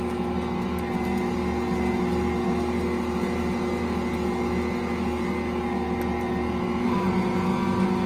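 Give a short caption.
Electric stand mixer running steadily, its rotating bowl and dough roller kneading stiff bread dough.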